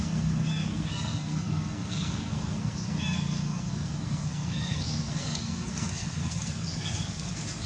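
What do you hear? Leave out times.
Outdoor forest ambience: small birds chirping in short, high, repeated notes, some rising, over a steady low hum. A few faint clicks and rustles.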